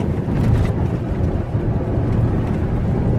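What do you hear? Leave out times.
Steady low rumble of a car driving on a country road, tyre and wind noise heard from inside the car, with a few brief knocks.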